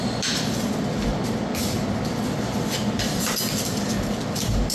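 A few light clicks and knocks, about four spread through, over a steady low hum.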